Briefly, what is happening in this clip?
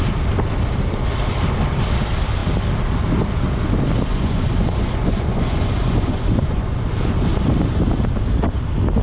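Honda Super Cub C125's single-cylinder four-stroke engine running under way, its exhaust note mixed with steady wind rush over the microphone.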